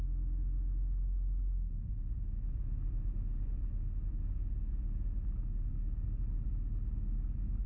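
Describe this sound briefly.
Motorcycle riding at road speed, heard from a camera mounted on the bike: a steady engine drone under heavy low wind rush on the microphone.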